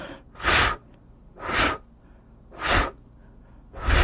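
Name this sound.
blowing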